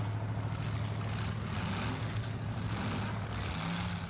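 V8 engines of several demolition derby cars running with a steady low drone, with a couple of short revs rising and falling partway through.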